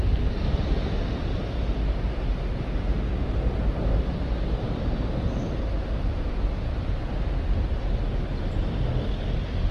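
Steady low rumble from riding a bicycle: wind and road noise on a bike-mounted camera's microphone, with car traffic running alongside.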